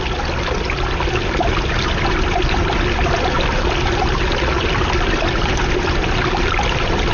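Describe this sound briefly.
Running water trickling and splashing steadily, like a small stream.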